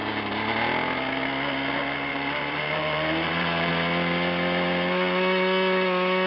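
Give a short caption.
O.S. 46 LA two-stroke glow model-aircraft engine running.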